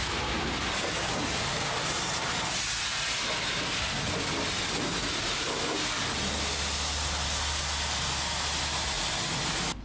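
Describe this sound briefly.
Self-serve car wash pressure-washer wand spraying caked mud off a pickup truck.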